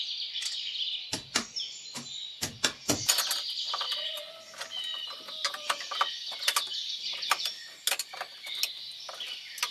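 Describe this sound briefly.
Small birds chirping, with a short call repeated in runs, over scattered knocks and scraping from hand work on wood or bamboo.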